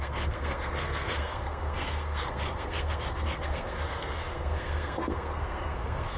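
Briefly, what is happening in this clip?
Wooden beehive boxes and frames being handled: scattered clicks and scrapes.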